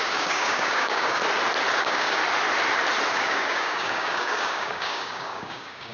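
Congregation applauding, a steady wash of clapping that dies away over the last second or two.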